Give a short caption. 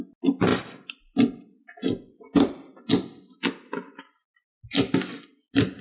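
Fingers poking, squeezing and kneading thick pink clay slime, giving an irregular run of short sharp clicks and pops.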